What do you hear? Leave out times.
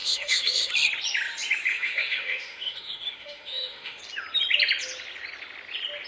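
Many small birds chirping and trilling continuously.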